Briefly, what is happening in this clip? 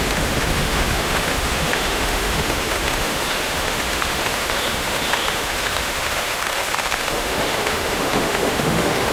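Steady heavy rain pattering.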